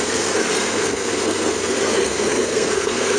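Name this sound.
aircraft engine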